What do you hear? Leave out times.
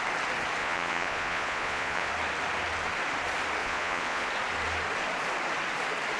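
Concert hall audience and performers applauding: the last band chord's reverberation dies away.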